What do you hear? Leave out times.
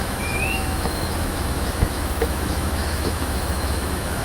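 Rural outdoor ambience: a steady high insect drone.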